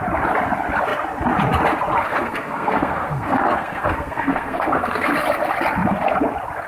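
Small waves lapping and splashing against shoreline rocks, an irregular wash of water with a few louder surges.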